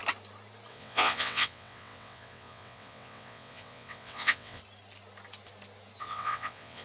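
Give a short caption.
Hand screwdriver driving a screw into plywood, with rapid clicking.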